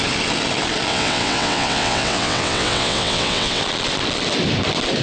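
A long string of firecrackers going off on the ground as one continuous rapid rattle of bangs and crackling that holds steady.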